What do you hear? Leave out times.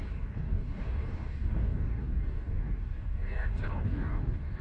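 Wind rushing over a GoPro microphone on a paraglider in flight: a loud, steady rush of airflow.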